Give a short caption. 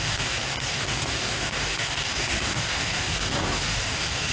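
Steady rain falling on tree leaves, a constant hiss with many scattered sharp drop ticks, over a low steady rumble.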